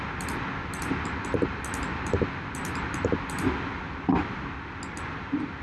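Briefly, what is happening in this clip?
Scattered faint clicks of a computer mouse and keyboard being worked, irregular.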